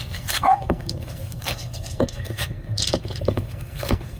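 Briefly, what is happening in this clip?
Small glass gel polish bottles clicking and knocking against each other and the table as they are lifted out of their box and set down.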